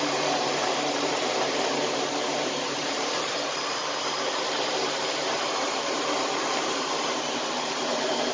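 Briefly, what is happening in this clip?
Dyson DC18 Slim upright vacuum cleaner running steadily with its brush roll spinning: a constant rush of air under a thin, high, steady whine.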